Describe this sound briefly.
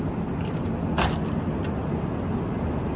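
Steady cabin noise of an Airbus A350-1000 airliner in flight: an even, low roar of airflow and engines, with a few light clicks from the cabin.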